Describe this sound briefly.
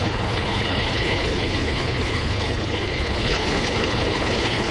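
Engine and road noise of a vehicle driving along, a steady low drone with hiss above it.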